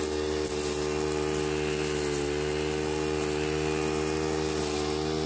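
Stihl FS 91 string trimmer's 4-MIX engine running steadily under throttle while the nylon line head cuts weeds, its pitch sagging slightly about two and a half seconds in.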